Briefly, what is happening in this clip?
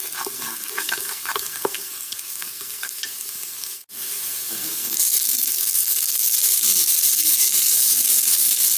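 Chopped red onions frying in a steel pot.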